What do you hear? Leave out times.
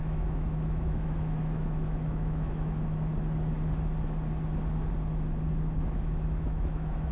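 Scania G500's 13-litre six-cylinder diesel drones steadily at one low pitch, holding a 56-tonne truck and quad dog trailer in 7th gear on a steep freeway descent without the foot brakes. Road rumble runs underneath, and a few cars swish past.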